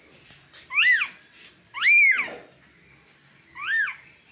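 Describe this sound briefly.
Newborn kitten mewing for its mother.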